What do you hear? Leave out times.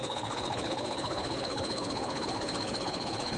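A train running, heard from beside the carriage: a loud, steady mechanical rumble with a high whine.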